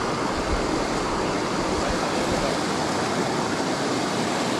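Steady rush of a fast river running over rocks in shallow rapids.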